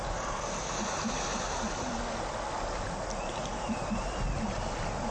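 Small catamaran ferry crossing a river, heard as a steady wash of water and wind noise with a low rumble beneath it.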